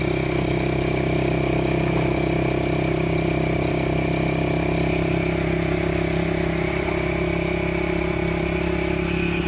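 Engine of a moving road vehicle running steadily at cruising speed, heard from on board, with an even drone of several pitches over road noise.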